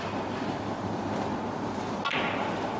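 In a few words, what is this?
snooker ball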